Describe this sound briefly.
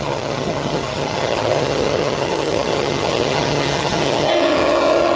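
A pair of 1960s NSW 42 class streamlined diesel-electric locomotives approaching under power.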